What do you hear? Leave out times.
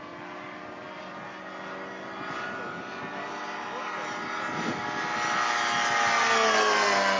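Engines of several large radio-controlled model biplanes flying by in formation, each pass falling in pitch as the planes go past.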